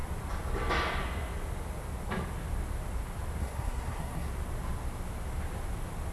"Five ambiances in the time of COVID19" Soundscape
Chapter XXXVII of Ascolto il tuo cuore, città. I listen to your heart, city
Wednesday April 8 2020. Fixed position on an internal terrace at San Salvario district Turin, twenty nine days after emergency disposition due to the epidemic of COVID19.
Five recording realized at 8:00 a.m., 11:00 a.m., 2:00 p.m., 5:00 p.m. and 8:00 p.m. each one of 4’33”, in the frame of the project Les ambiances des espaces publics en temps de Coronavirus et de confinement, CRESSON-Grenoble research activity.
The five audio samplings are assembled here in a single audio file in chronological sequence, separated by 7'' of silence. Total duration: 23’13”